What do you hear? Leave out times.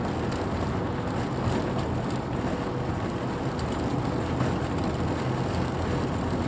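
A car driving along at steady speed, heard from inside: a steady low engine hum with road and tyre noise, and a few brief knocks.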